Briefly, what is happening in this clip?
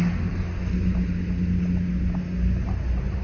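A motor vehicle's engine running.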